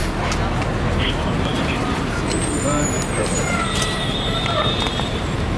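Steady city street traffic noise with faint voices in the background, and a thin high tone about four seconds in.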